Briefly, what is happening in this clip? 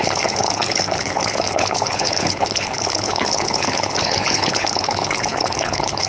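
Thick tamarind fish curry bubbling at a boil in a pot: faint, irregular small pops of bubbles breaking through the gravy.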